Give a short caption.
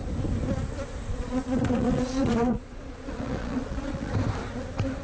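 Dense buzzing of many honey bees flying around an opened hive, a steady low hum that swells and fades as bees pass close. A few sharp knocks sound over it.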